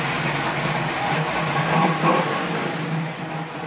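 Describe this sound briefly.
A car engine running steadily.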